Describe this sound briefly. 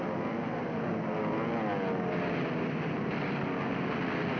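Propeller-driven warplane engines droning steadily.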